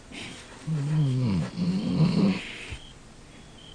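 A sheep bleating once, a low wavering baa that falls in pitch and then rises again, lasting under two seconds.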